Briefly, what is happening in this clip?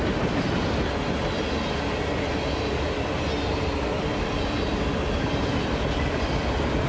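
Freight train of tank cars rolling past: the steady rumble and rattle of steel wheels on the rails, with a thin steady squeal from the wheels over it.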